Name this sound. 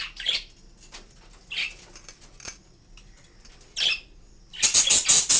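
budgerigar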